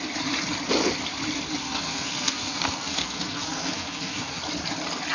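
Water pouring steadily through a Gold Cube hopper and sluice into its catch tub, with a brief louder splash about a second in.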